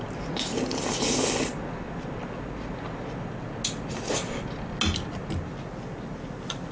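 Close-up eating of bingsu shaved ice: a wooden spoon clicking and scraping against plastic cups, and the mouthful of ice being eaten. There is a noisy rustling burst about half a second in, then scattered sharp clicks, the loudest about five seconds in.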